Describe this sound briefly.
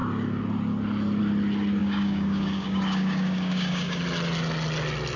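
Supermarine Spitfire's V12 piston engine running loud and steady as the fighter flies past overhead.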